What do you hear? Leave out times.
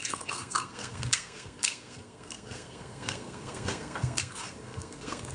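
Close-miked biting and chewing of a candy apple, the hard candy shell cracking and crunching between the teeth.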